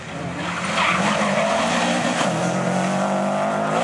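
Subaru Impreza rally car's flat-four engine driven hard at high revs as it accelerates through a tarmac corner and passes close by, with tyres squealing. The revs drop briefly near the end.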